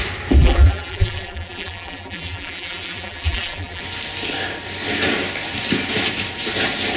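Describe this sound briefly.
Soft footsteps on a hard floor in a small, bare room, with scattered clicks and knocks.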